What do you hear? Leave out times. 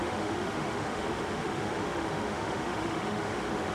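Haier ESAQ406T Serenity Series 6,200 BTU window air conditioner running with its fan on high and its compressor on: a steady rush of air over a low, even hum. Its evaporator coil had iced up from too little airflow on low fan and is now defrosting on the high fan speed.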